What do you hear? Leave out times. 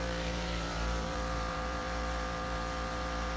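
Air compressor for the spray gun running.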